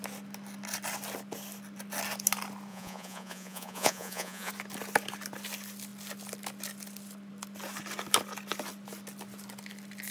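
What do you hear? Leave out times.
Cardboard box flaps being opened and bubble-wrapped packages and a clear plastic bag handled, crinkling and rustling, with several sharp clicks and knocks. A steady low hum runs underneath.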